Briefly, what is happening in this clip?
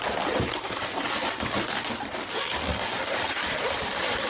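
Latex 260 twisting balloon being stretched and twisted by hand: irregular squeaks and rubbing of rubber on rubber.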